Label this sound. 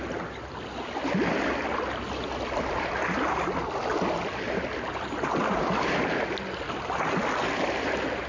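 ocean waves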